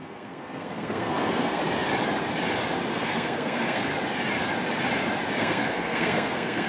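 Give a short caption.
Class 390 Pendolino electric train passing through at speed.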